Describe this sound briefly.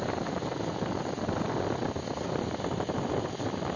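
Honda CG Titan 125 KSE motorcycle on the move: wind rushing over a handlebar-mounted phone's microphone, with the bike's single-cylinder four-stroke engine and tyre noise running steadily underneath.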